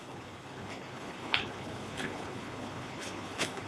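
Mostly quiet room tone with a few faint clicks from a small plastic cosmetic container being handled, the sharpest about one and a half seconds in.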